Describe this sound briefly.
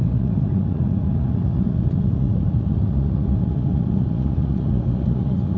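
Steady roar of a jet airliner's engines and airflow, heard inside the cabin during the climb after takeoff.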